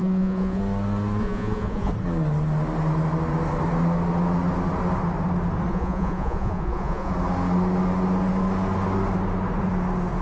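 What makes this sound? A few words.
car engine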